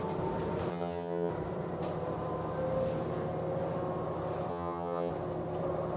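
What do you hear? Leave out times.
New Flyer DE40LF hybrid bus running under way: the Cummins ISL diesel gives a steady hum, and the electric whine of the Allison EP40 hybrid drive glides up and down in pitch with the bus's speed. A few brief knocks and rattles come through.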